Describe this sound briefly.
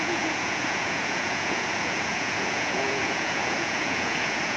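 Fukuroda Falls, a tall four-tiered waterfall, rushing steadily.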